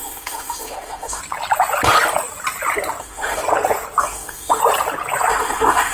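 Hands groping and sloshing in shallow muddy stream water, with light trickling and scraping, and one sharp click about two seconds in.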